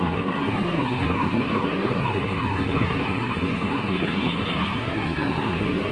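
Steady hiss of rain, with a low steady hum under it. A short falling chirp repeats about three times a second and fades out about four seconds in.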